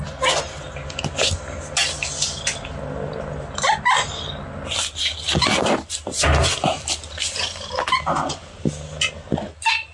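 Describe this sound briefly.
A kitten giving short, high chirping calls, the little 'beeps' it makes, as a few separate calls. Scattered clicks and knocks sound among them.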